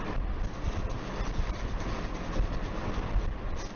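A box cutter blade cutting through cardboard on a tabletop: continuous rough, scratchy crunching with irregular clicks.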